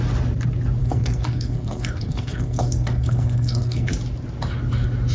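Chinese crested dog chewing food, faint irregular crunching clicks of its bites.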